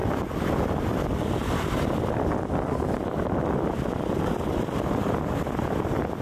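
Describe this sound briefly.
Steady wind buffeting the microphone, over the rush of waves and water.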